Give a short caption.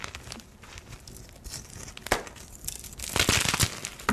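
Hands crushing and crumbling soft dyed gym chalk into powder and fragments: dry, irregular crunching and crackling.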